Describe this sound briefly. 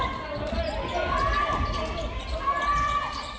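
A basketball dribbled on an indoor court, with players' footsteps.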